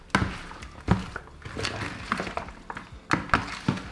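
A metal spoon turning pieces of fish in marinade in a plastic bowl: irregular knocks and clicks of the spoon against the bowl and the fish.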